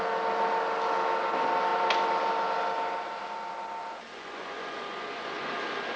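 Steady machine hum made of several fixed tones, with a faint click about one and a half seconds in. About three and a half seconds in it dips and changes to a different, slightly quieter hum.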